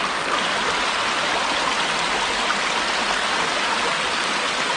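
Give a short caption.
Shallow creek water rushing and splashing over rocks in a stony streambed, a steady rush without a break.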